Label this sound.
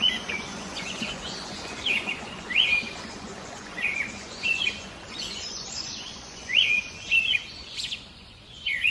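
bird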